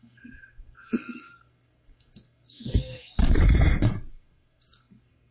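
Computer mouse clicks while browsing a web page, a few short sharp clicks, with a louder noise lasting about a second about two and a half seconds in.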